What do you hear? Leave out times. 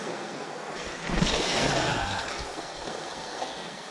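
Sea surf washing against a rock shelf, swelling and easing.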